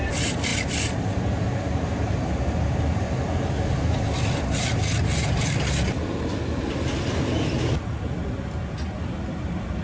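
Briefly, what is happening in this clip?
Hand saw cutting a wooden knife-handle block, in runs of quick, even strokes with pauses between runs.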